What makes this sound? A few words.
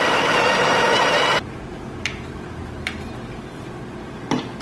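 coffee grinder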